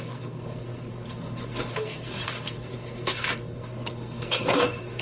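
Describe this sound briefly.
A hardcover book being opened and its pages turned: soft paper rustles and light handling knocks.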